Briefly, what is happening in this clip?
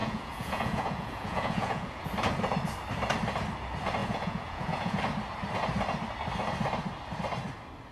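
High-speed electric-hauled container freight train passing close by. The locomotive comes in with a whine that falls in pitch as it goes past.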